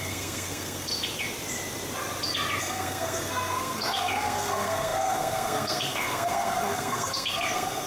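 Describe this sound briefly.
Hunting hounds on a deer drive give a few drawn-out howls.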